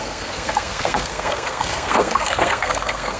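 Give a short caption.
Kayak paddles dipping into river water, with irregular splashes and drips over a steady wash of moving water.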